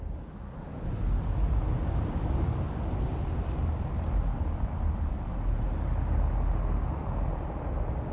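Outdoor town-square ambience: a steady low rumble that grows louder about a second in and then holds.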